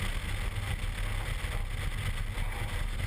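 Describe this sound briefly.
Turbocharged Toyota 3S-GTE four-cylinder in a RAV4 running hard at speed, its pitch rising and falling with the throttle. Heavy wind buffeting on the outside-mounted camera and the hiss of tyres through water and slush run underneath.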